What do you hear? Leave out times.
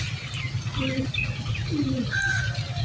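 Domestic pigeons cooing softly in low, rolling calls.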